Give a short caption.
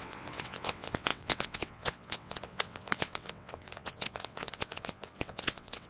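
Burning wooden garden shed crackling and popping.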